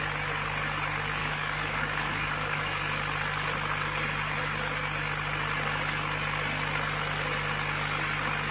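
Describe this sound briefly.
Rotary lid sorting bowl running steadily, its white plastic chubby gorilla bottle caps rattling and sliding against the stainless steel bowl and rim track over a constant machine hum.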